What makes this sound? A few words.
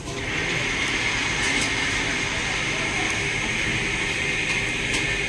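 machine noise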